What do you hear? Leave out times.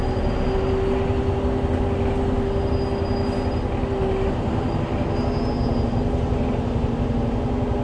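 Interior of a SOR NB12 city bus on the move: its Iveco Tector six-cylinder diesel and ZF automatic gearbox running with a steady drone and hum.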